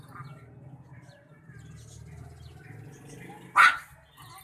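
Small dog giving one sharp, loud bark about four seconds in, with quieter yips and scuffling around it as it faces off with a rooster.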